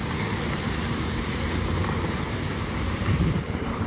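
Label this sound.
firework fountain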